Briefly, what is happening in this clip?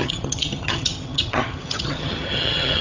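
Close-miked wet chewing of spicy Korean cold noodles (Bibim Men).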